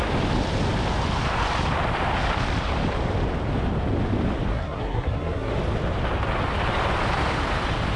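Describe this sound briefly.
Wind buffeting a GoPro action camera's microphone during a fast ski descent, with skis hissing and scraping on the piste.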